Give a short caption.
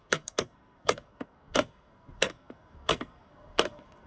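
Makeshift drum solo.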